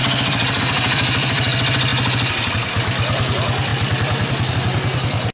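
Vintage motorcycle-and-sidecar engine running at low revs with a rapid, even exhaust beat as the rig pulls away slowly.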